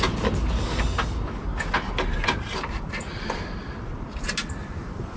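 Handling noise from work over an engine bay: a brief rustle just after the start, then scattered light clicks and taps as tools and parts are moved about.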